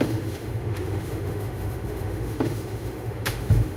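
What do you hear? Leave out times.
Wooden rolling pin rolling dough out on a bamboo board: a low rumble from the pin, with several light knocks as it lifts and sets down on the board.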